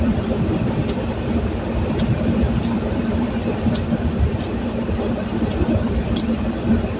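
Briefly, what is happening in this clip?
Heavy rain falling on a vehicle's roof and windshield, heard from inside the cab, with a steady low hum underneath and single drops ticking sharply on the glass now and then.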